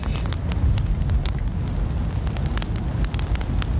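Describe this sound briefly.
Wood campfire crackling, with many sharp irregular snaps and pops over a low steady rumble.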